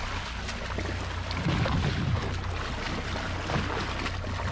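Boat's engine idling as a steady low hum, with water slapping and splashing against the hull; a few sharper slaps stand out, the loudest about two seconds in.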